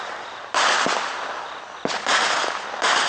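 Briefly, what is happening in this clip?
A multi-shot aerial firework firing.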